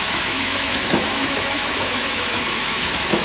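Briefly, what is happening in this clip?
Automatic chemical-anchor assembly machine running: a steady loud hiss with irregular clicks and knocks from its air-driven actuators, and a low hum that comes and goes.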